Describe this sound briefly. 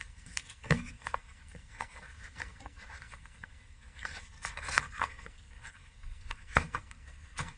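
Cardboard and paper packaging being handled: irregular rustles, scrapes and clicks as leaflets are moved and headphones are worked out of a cardboard insert.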